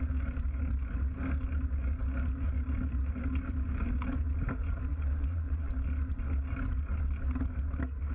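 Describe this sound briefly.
Steady rumbling noise of a mountain bike riding along a dirt road, heard through a camera mounted on the bike: the knobby tyre rolling over packed dirt and gravel, with heavy low wind noise on the microphone.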